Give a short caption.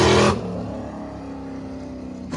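Lincoln V8 revved hard through a long burnout, the rear tires spinning and screeching against the pavement.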